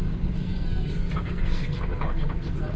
Lawica Airport, runway, flight to Rome - take off
(binaural recording)
roar of engines and cabin ambience during take off